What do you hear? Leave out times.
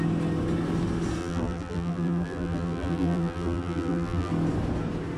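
Outboard motor running at steady high speed as the boat planes across open sea, with the rush of water and spray against the hull.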